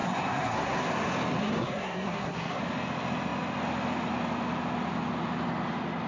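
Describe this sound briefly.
Heavy multi-axle dump truck's diesel engine drones as it approaches and passes on the highway, with tyre and traffic noise from other vehicles.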